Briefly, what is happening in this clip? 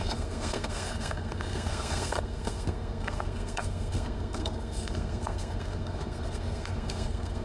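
Packaging being handled during an unboxing: paper and cardboard rustling, with a scattered handful of sharp clicks and taps, over a steady low hum.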